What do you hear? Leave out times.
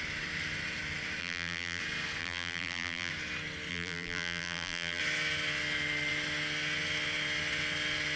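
Snowmobile engine running steadily as the sled travels over the snow.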